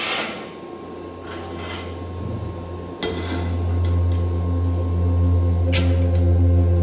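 Steel flat bar scraping and clinking against the vertical bars of an iron window grille as it is laid across them, with two sharp metal clicks about three and five and a half seconds in. A steady low hum sets in with the first click.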